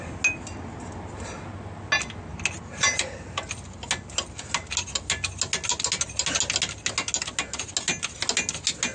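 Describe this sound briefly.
Many quick, irregular metallic clicks and clinks from a steel ball joint press fixture and bottle-jack frame being worked against a steering knuckle.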